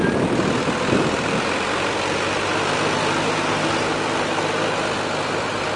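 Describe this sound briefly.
Sonalika farm tractor's diesel engine running under load as it drags a rotary tiller through flooded paddy mud, its note wavering a little.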